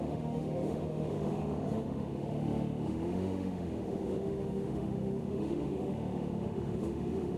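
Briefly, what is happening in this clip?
ATV engines running under load through deep mud and water, the nearest one's revs rising and falling with the throttle, with mud and water splashing around the wheels.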